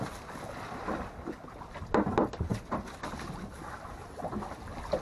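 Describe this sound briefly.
Wind buffeting the microphone over a steady rush of sea noise on a small boat, with a handful of sharp clinks and knocks from a spoon, pot and lid as fish are seasoned in an aluminium pot.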